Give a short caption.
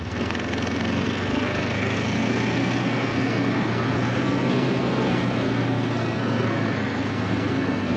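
BRP Ski-Doo Tundra 600 ACE snowmobile with a four-stroke twin-cylinder Rotax engine.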